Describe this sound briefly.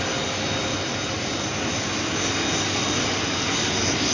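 Twin turbofan engines of a U-125A search-and-rescue jet running as it taxis, a steady jet roar with a high whine.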